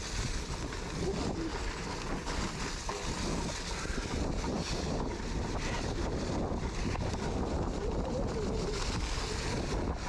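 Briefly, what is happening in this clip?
Steady, loud wind buffeting on an action camera's microphone, a dense rushing noise that swells and dips irregularly.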